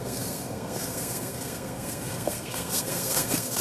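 Thin plastic produce bag crinkling as a bunch of celery is put into it, with a few sharp clicks near the end, over a steady low hum of store background noise.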